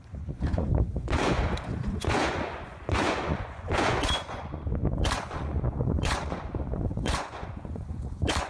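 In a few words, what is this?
handgun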